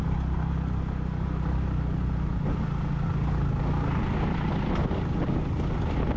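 Yamaha MT-15's single-cylinder engine running steadily under way, heavy wind rush on the microphone mixed in.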